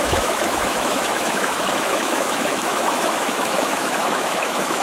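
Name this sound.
stream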